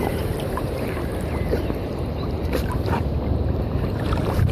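Soft water sloshing and lapping around a golden retriever swimming, over a low steady rumble, with a dull bump near the end.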